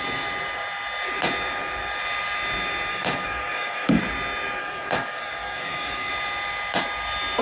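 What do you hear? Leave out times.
Handheld IPL hair-removal device flashing against the skin of a leg.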